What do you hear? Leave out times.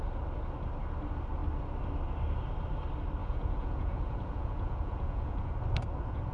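Steady road noise of a car driving on a highway: a constant rumble of tyres and engine. There is a single brief click late on.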